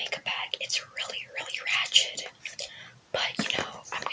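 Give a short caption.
A girl whispering softly, with short pauses between phrases.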